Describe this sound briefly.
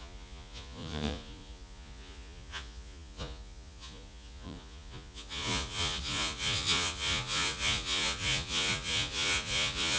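Cane clarinet reed blank rubbed back and forth by hand on coarse 50-grit sandpaper, flattening its back.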